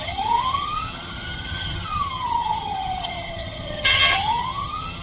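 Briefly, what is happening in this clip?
Fire truck siren wailing, heard from inside the cab.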